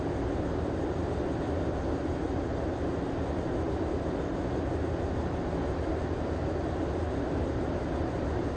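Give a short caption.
Rubber-tyred Montreal Metro MR-73 train running steadily at speed through a tunnel, heard from inside the car: an even, unbroken rolling rumble.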